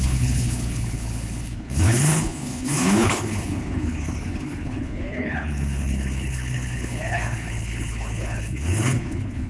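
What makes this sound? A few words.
car engine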